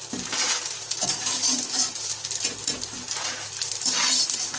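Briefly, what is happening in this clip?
Fried edible gum (gond) sizzling in hot ghee in an aluminium kadhai, with a wire-mesh skimmer scraping and clinking against the pan over and over as the puffed, fully fried pieces are scooped out.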